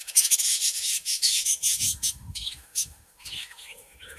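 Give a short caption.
A flock of budgerigars chattering.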